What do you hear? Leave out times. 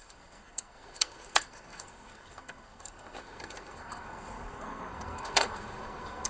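Small metal fittings clicking and tapping as nuts and a little fixing bracket are worked on by hand on a scale model tank's hull.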